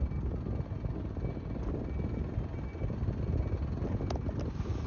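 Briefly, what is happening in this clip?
Wind buffeting the microphone of a rider cycling along a road: a steady rumbling noise.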